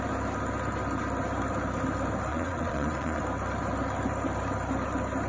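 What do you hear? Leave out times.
Tractor's diesel engine running steadily under load while it drives a tractor-mounted chain trencher that is cutting a trench through soil.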